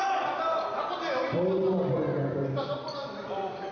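Several men's voices calling out and talking over one another in a large gymnasium, with a deeper voice joining about one and a half seconds in.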